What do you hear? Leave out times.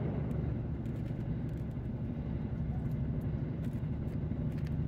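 Diesel engines of a JR KiHa 85 railcar running steadily at speed, a low hum under the rumble of wheels on the rails, heard from inside the car.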